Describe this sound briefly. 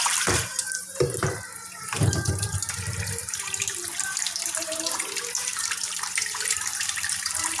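Kitchen tap running through a spray head into a sink as pans and dishes are rinsed under it. A few sharp knocks of cookware against the sink or other dishes.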